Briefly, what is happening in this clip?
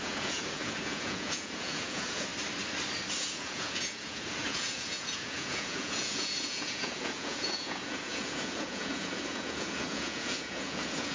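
Freight train cars (tank cars, covered hoppers and gondolas) rolling past: a steady rumble of steel wheels on rail, with a continual run of clicks as the wheels cross rail joints.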